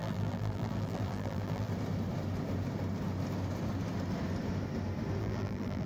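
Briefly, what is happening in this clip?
Yanmar AW70 rice combine harvester running, a steady low diesel drone under dense mechanical noise from the machine at work.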